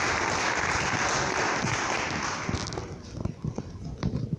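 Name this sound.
applause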